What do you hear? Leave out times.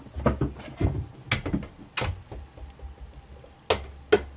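Irregular knocks, taps and scratching from a cat clambering on a rope-wrapped scratching post with a small toy basketball hoop, its claws catching on the post and board.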